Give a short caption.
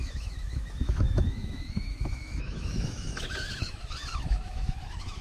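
Electric motor of a Team Associated Pro2 RC short-course truck whining as it drives on sand, its pitch rising and falling with the throttle, over heavy wind rumble on the microphone.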